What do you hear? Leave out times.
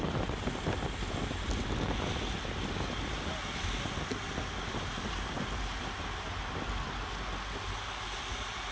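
Wind rushing over the microphone of a camera on a racing bicycle at around 25 mph in a pack, mixed with tyre and road noise.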